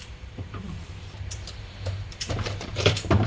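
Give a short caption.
Hand-press vegetable dicer chopping carrots: the lid is pushed down through the grid blade with plastic clacks and crunches.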